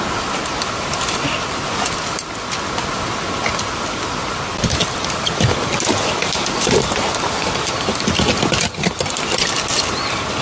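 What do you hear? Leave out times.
Metal climbing gear clinking and crampon points scraping on granite as a climber moves up the rock: irregular clicks and short scrapes, a few sharper and louder than the rest.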